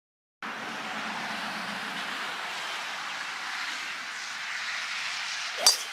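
A golf club striking the ball once, a sharp crack about five and a half seconds in. Under it is a steady rushing background noise that starts about half a second in.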